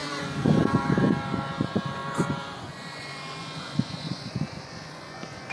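Electric motor and propeller of a small foam RC flying wing buzzing in flight: a thin, steady whine of several tones that dips slightly in pitch in the first second. A few low bumps on the microphone in the first two seconds.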